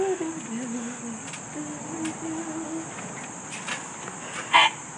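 A child's voice humming a short low phrase that steps down in pitch, then holding one steady note for about a second, over a steady high insect buzz. A shout of "help" comes in at the very end.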